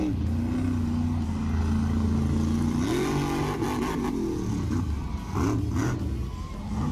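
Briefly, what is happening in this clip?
Monster truck engine revving hard again and again as the truck drives and jumps on a dirt arena, its pitch climbing and falling with each burst of throttle.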